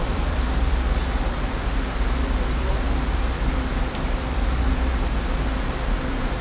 Ruifang Station, 瑞芳區, New Taipei City - In the train station platform
In the train station platform, Traveling by train, Train arrival platform
Sony PCM D50+ Soundman OKM II
5 June 2012, ~18:00